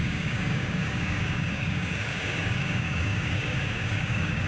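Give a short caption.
Honda CBR600RR's inline-four engine running at riding speed under heavy wind noise.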